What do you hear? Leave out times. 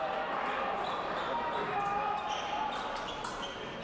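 Indistinct voices echoing in a large fencing hall, with sharp clicks and footfalls from fencers on the piste scattered through.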